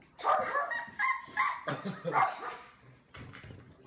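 A boy laughing hard in a run of short bursts for about two and a half seconds, then dying down.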